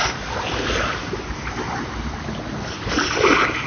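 Small sea waves washing in at the shoreline, in two swells, one fading just after the start and another about three seconds in.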